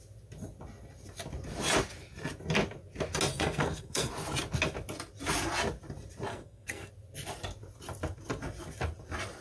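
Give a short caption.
3D-printed plastic wing rib and its Fowler flap linkage handled and worked by hand: irregular clicks, knocks and rubbing as the plastic parts move against one another and against the countertop.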